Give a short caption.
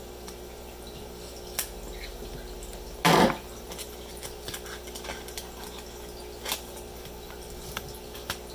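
Scotch tape being picked at and peeled from a rigid plastic card top loader, and the card slid out.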